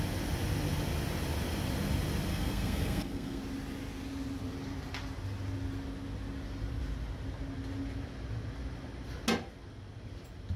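Steady machinery and ventilation hum aboard a car ferry, with a low steady tone. It drops abruptly to a quieter level about three seconds in. A single sharp knock comes near the end.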